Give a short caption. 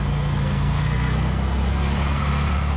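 Road traffic: a motor vehicle's engine running close by, its pitch rising and falling, over steady street noise.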